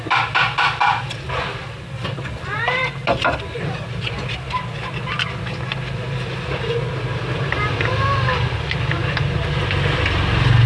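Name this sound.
vehicle engine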